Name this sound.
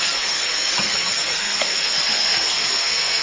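forest ambience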